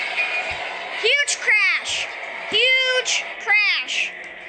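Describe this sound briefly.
A high-pitched voice talking in short bursts, the words unclear.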